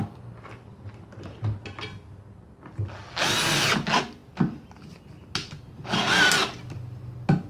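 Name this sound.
power drill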